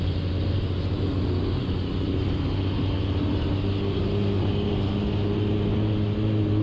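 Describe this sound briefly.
Motor vehicle engine running steadily while under way, its pitch holding level for long stretches and shifting a few times.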